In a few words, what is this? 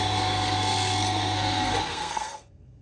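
wood lathe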